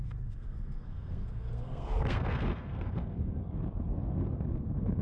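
Car engine accelerating hard, its pitch climbing steeply to a loud peak about two and a half seconds in. A steady rushing noise, likely wind on the microphone, follows with the engine running underneath.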